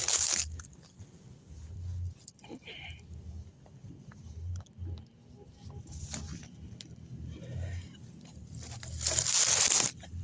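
Phone microphone rubbing and scraping against clothing or a hand while the phone is handled, with two loud rough scrapes about a second long at the start and around nine seconds in, and soft crunches and thumps between.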